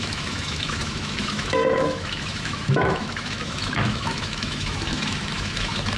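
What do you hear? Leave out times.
Steady splash of a small waterfall pouring from a wall spout into a koi pond, with a few brief knocks and scrapes as the aerator pump is handled and lifted out.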